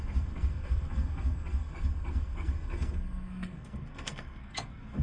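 Starter motor cranking the 2000 Honda Civic's turbocharged D-series engine at about four to five turns a second without it catching. The cranking stops about two and a half seconds in, followed by a few clicks. This is a crank-but-no-start, which the owner suspects is a fuel problem.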